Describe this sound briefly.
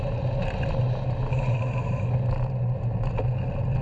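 Steady drone of wind and road noise on a helmet camera while riding along the road.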